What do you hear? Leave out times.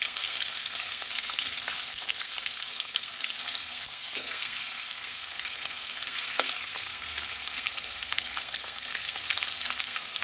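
Potato wedges sizzling steadily in hot mustard oil in a metal kadai, with a metal spatula scraping and clicking against the pan now and then as they are stirred.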